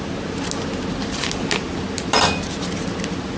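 Small craft tools and pieces handled on a tabletop: a few faint taps and one sharper metallic clink about two seconds in, ringing briefly.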